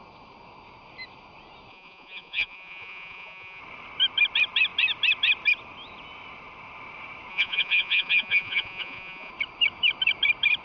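Osprey calling: three runs of rapid, high whistled chirps, about seven notes a second, each run lasting a second or so.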